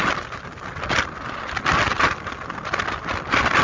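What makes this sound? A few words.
wind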